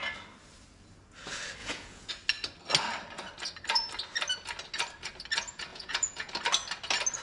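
Shop engine hoist lifting an engine hung in chains: a quick, irregular run of metallic clicks and clinks from the chain links and hoist as the load is taken up, starting about two seconds in.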